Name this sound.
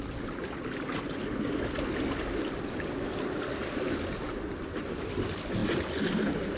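waves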